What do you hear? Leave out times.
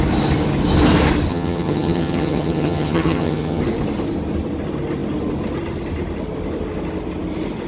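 Inside a moving Mercedes-Benz OC500LE single-deck bus.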